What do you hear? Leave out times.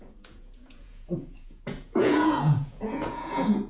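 A person coughing and clearing her throat several times in short bursts.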